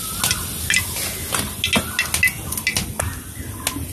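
Scattered light clinks and taps of a metal slotted spoon against the wok and steel plate, with a small bird chirping in short calls every second or so.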